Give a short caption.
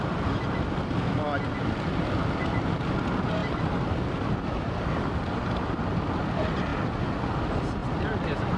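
Steady road and wind noise of a car driving at speed, an even rumble of tyres and engine with wind over the body.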